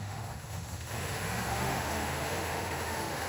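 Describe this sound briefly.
Demolition derby car engines running.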